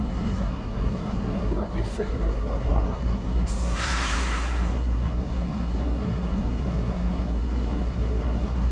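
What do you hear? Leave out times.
Norfolk Southern diesel freight locomotives running with a steady low engine hum.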